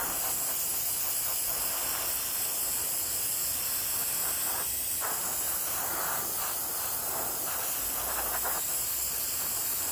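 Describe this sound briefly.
Airbrush spraying acrylic paint thinned about 20% with acrylic thinner.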